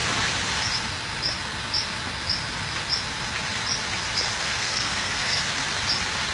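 An animal chirping: a short, high chirp repeated about twice a second over a steady background hiss.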